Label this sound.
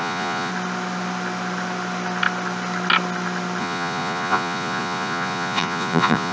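computer mouse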